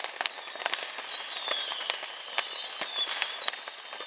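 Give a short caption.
Fireworks all around: a dense, unbroken crackle of firecrackers (Böller) and rocket bursts, some near and some far.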